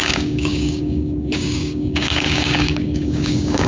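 A few light clicks and rustles, scattered through, over a steady low electrical hum.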